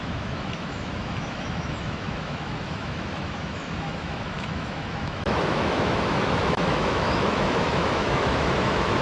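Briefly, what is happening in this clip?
Steady rush of a fast mountain river tumbling over rocks.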